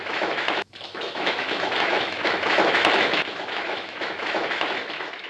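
Audience applauding, loudest about halfway through, with a brief dropout about a second in, then cut off suddenly near the end.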